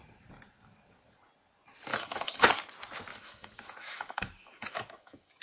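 Handling noise of a camera being picked up and pulled closer: quiet for about two seconds, then a run of clicks and knocks, a sharp one about a second later and a dull thump near the end.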